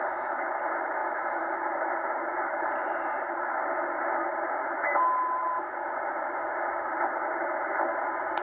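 Tecsun H-501X shortwave receiver in USB mode giving out a steady, muffled hiss of band noise while being tuned across the 4.3–4.4 MHz marine band. About five seconds in, a brief steady whistle from a carrier comes through as the dial passes a signal.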